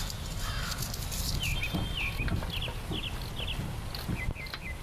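Small birds chirping in short high notes, mostly in pairs, over a steady low rumble, with a couple of sharp clicks from a knife slicing an onion.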